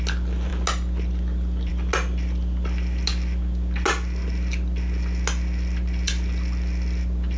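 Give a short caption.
Close-miked chewing of buttered corn on the cob.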